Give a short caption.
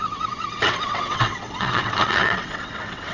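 Electric scale RC rock crawler driving past close by: a wavering motor whine, sharp clicks and knocks.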